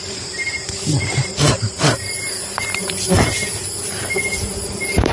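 An insect, cricket-like, chirping steadily in short, evenly spaced pulses, about one and a half a second, over scrapes and knocks of hands working in loose soil; two sharp knocks close together near the end are the loudest sounds.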